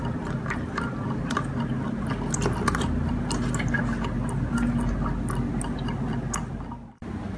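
Green coolant from a PC water-cooling loop trickling out of a thin drain tube into a plastic bowl, a steady running of liquid with small drips and clicks. The sound cuts out briefly near the end.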